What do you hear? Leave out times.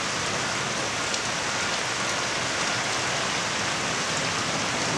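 Steady hiss of rain falling.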